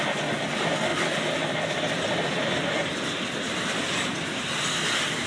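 Freight train cars (boxcars, covered hoppers, a centerbeam flatcar) rolling steadily past at close range: the continuous noise of steel wheels running on the rails.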